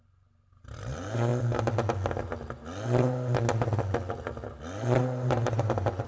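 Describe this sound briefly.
Volkswagen Golf GTI's tuned turbocharged four-cylinder engine revved in place through an ARMYTRIX valvetronic exhaust: three rising blips that fade out, a quiet idle.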